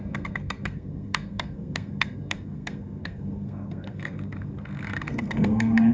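Hot glue gun clicking in quick, irregular taps as its trigger is worked to feed glue. A short hum of a voice about five seconds in.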